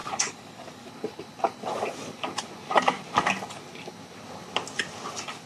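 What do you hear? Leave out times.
Close-miked chewing of sauced charcoal-grilled chicken: irregular soft smacks and clicks from the mouth.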